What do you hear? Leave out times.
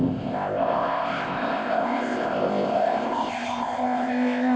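Rally cars at speed on a special stage, engines revving hard up through the gears and dropping at each shift. The cars are heard in three separate passes with abrupt cuts between them; the first two are Mitsubishi Lancer Evolution IX rally cars.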